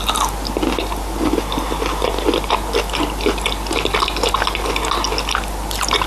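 Someone chewing a mouthful bitten from a giant hollow chocolate sphere: a steady run of small crunches and mouth clicks.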